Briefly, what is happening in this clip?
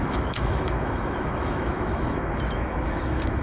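Fishing reel cranked slowly during a steady retrieve, giving a few light clicks, over a steady low outdoor rumble.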